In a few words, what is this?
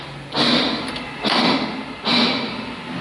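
switch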